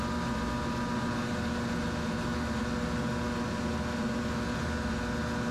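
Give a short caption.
Deck crane's hydraulic drive running steadily.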